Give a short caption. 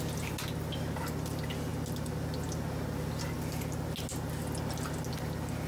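Meat sauce being scraped from a frying pan into a foil pan with a silicone spatula: soft wet plops and scrapes with a few light knocks.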